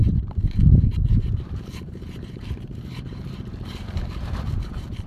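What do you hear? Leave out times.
Wooden pestle grinding and scraping chilies, shallot and garlic into sambal in a wooden mortar (cobek), in a run of quick strokes.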